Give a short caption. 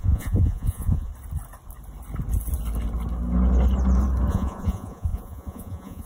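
Wind rumbling on a phone microphone, with bouts of rustling and splashing from a dog wading through flooded reeds.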